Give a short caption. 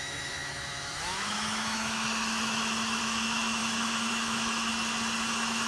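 Cordless drill turning a Porsche Boxster 986 convertible top transmission: a steady motor whine that starts low.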